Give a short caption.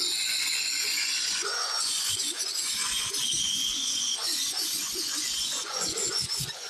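Angle grinder with a cut-off wheel cutting through steel stock, a loud high whine that shifts in pitch as the wheel bites.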